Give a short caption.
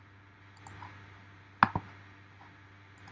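Scattered clicks from a computer mouse and keyboard.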